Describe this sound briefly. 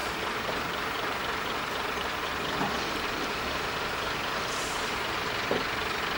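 Diesel multiple unit running, heard from an open window: a steady mix of engine, wheel and wind noise.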